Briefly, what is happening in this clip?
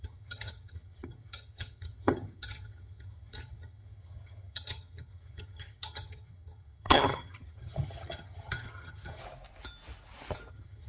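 Scattered metallic clinks and knocks as steel bolts, nuts and a puller plate are handled and fitted against a motorcycle flywheel, with a few louder clanks.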